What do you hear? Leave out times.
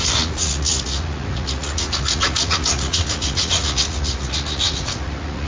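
Fillet knife cutting along a red drum toward the tail.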